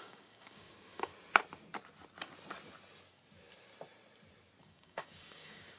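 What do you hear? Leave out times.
Hands handling a smartphone and its coiled charging cable.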